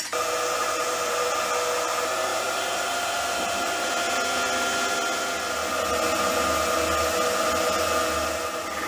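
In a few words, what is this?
machine tool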